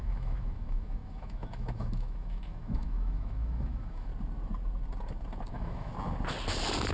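Chevrolet Omega's 3.8-litre V6 engine running steadily at low speed, heard from inside the cabin as a low rumble. A short, loud noise comes near the end.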